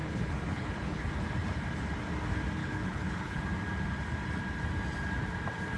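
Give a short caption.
Steady road and engine noise inside a moving car at highway speed: a continuous low rumble with a faint high steady whine over it.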